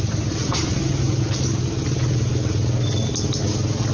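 A steady low engine hum, with a few short sharp clicks over it.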